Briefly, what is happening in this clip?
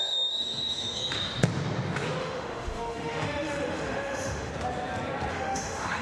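Futsal game in a reverberant sports hall: players' voices shouting across the court and shoe squeaks on the wooden floor.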